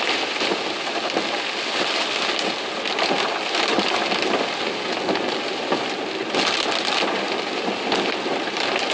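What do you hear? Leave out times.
Heavy typhoon rain pelting a car's roof and windshield, heard from inside the moving car as a dense patter of drops that swells in gusts, over a faint low steady drone.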